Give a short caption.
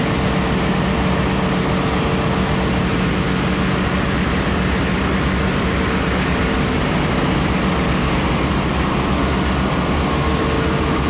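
Engine room of a bulk carrier at work: running diesel machinery, generator sets and the main engine, making a loud, constant drone with a faint steady whine held through it.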